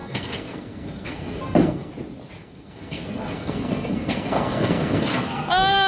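Bowling ball released onto the wooden lane with a heavy thump about one and a half seconds in, then rolling down the lane with a rumble that grows louder. Scattered knocks and clatter from the bowling alley around it.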